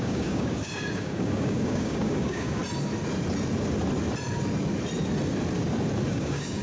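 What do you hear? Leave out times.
Covered hopper cars of a freight train rolling past at close range: a steady heavy rumble.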